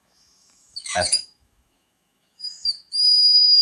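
Dry-erase marker squeaking on a whiteboard as lines are drawn: a short scratch, then a steady high-pitched squeal lasting about a second near the end. A brief sound about a second in is louder than the squeak.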